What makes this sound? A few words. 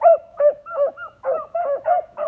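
beagle pack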